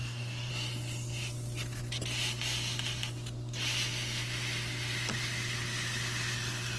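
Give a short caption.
Hot-wire foam cutter humming steadily while a block of XPS foam is pushed along its fence, the foam rubbing and scraping across the table top.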